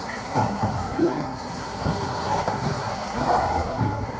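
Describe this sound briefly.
Two-wheel-drive electric RC buggies running warm-up laps on an indoor carpet track: a steady whirring rumble of motors and tyres with frequent light knocks, echoing around a large hall.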